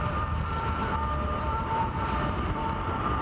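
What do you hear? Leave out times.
Street traffic making a steady low rumble, with a two-tone emergency siren alternating between its two notes over it.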